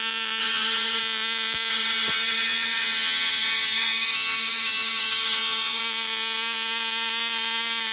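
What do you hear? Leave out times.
Cox .049 model-airplane glow engine running steadily at high revs, a loud high-pitched buzz that wavers only slightly in pitch.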